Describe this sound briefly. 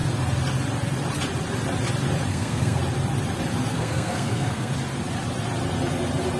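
Steady low mechanical hum, even in level, with a faint hiss above it.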